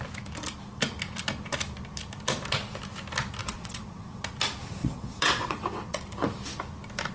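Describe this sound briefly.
Small screwdriver turning and tapping on tiny screws in the plastic underside of a Lenovo Z50 laptop: an irregular run of sharp clicks and small knocks over a faint steady hum.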